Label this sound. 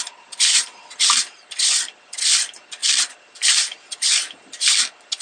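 cloth rubbing paper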